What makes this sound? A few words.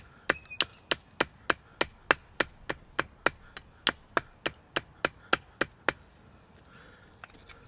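knife chopping wood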